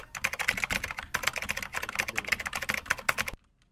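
Fast typing on a computer keyboard: a quick, steady run of key clicks that stops about three and a half seconds in.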